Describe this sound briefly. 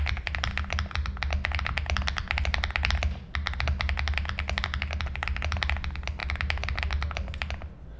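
Furycube F75 mechanical keyboard, stock and unmodified, with factory-lubricated Matcha Latte V2 switches on a polycarbonate plate, being typed on quickly and continuously. There are a couple of brief pauses in the typing.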